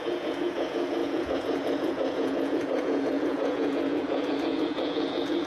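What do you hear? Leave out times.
A model freight train rolling past on three-rail track, with a steady fluttering rumble of metal wheels and cars.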